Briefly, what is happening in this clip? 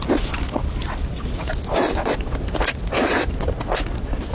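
Close-miked eating sounds: noodles slurped and food bitten and chewed with chopsticks, a string of irregular short wet smacks and crunchy bites.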